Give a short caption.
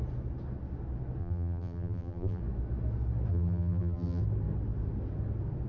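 Scania K280UD double-decker bus's five-cylinder diesel engine running, heard from inside the lower deck.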